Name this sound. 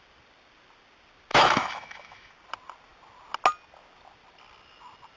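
rifle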